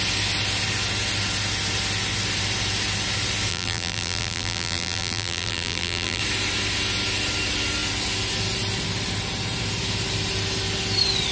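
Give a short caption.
OKK HM6300S horizontal machining center's 50-taper spindle running at a steady speed: an even mechanical hum with several constant tones and a steady high hiss over it.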